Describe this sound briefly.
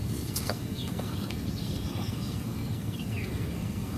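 Steady wind rumble on the microphone with birds calling over open water.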